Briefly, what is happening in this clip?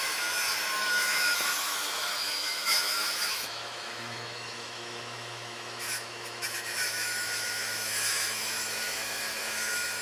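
Hilti AG 4S-A22 cordless brushless angle grinder grinding welds on a steel plate: a steady motor hum under harsh grinding.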